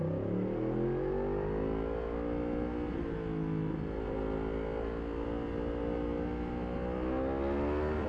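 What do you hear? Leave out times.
2020 Yamaha MT-10 SP's crossplane inline-four through an Akrapovic exhaust.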